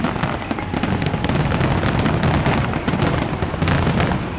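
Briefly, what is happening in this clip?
Professional fireworks display finale: aerial shells bursting in rapid, overlapping succession, a dense barrage of booms with no pause.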